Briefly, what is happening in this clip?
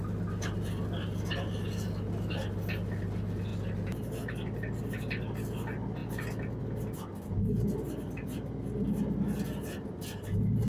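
Dump truck's diesel engine running steadily, heard from inside the cab as a low hum.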